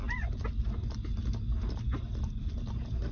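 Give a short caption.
Newborn puppies nursing: soft suckling and smacking clicks, with a few short, high squeaks and whimpers.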